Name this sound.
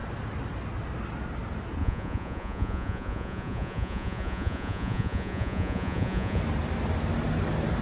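traffic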